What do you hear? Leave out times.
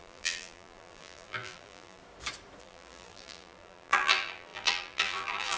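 Metal clicks and clanks from hands working on a vintage outboard motor's top end: a few single knocks.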